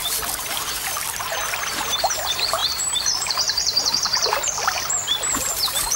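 European otter cubs calling: a string of short high-pitched chirps and whistles, with a fast repeated trill about three seconds in, over faint scuffling.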